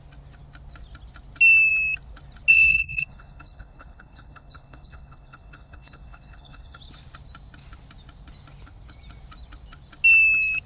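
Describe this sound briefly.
Lucky FF918-C fish finder beeping.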